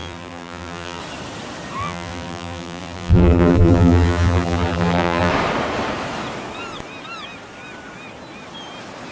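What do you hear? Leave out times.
Surf and wind on a beach with scattered short high chirps.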